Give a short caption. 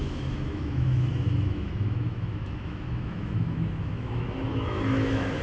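City street traffic.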